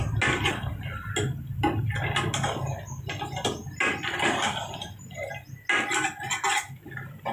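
Steel ladle knocking and scraping against a metal pot as chunks of goat meat are stirred and fried in ghee, in irregular clinks, over a low steady hum.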